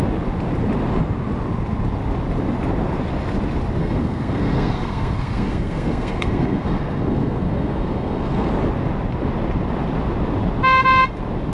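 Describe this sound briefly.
Steady low rumble of wind on the microphone with the road noise of a car driving slowly along a concrete lane.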